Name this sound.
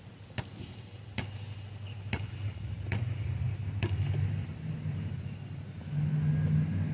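basketball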